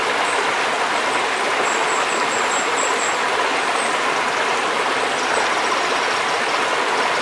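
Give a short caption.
Small forest stream running over stones, a steady water rush, with faint high chirps now and then.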